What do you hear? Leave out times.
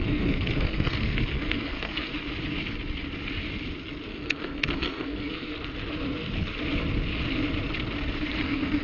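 Mountain bike riding sandy dirt singletrack: a steady rumble of tyres on the trail and wind on the handlebar-mounted camera's microphone, with a few sharp clicks and rattles from the bike.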